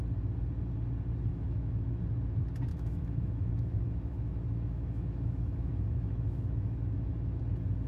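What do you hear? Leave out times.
Car driving, heard from inside the cabin: a steady low road rumble with a faint steady hum.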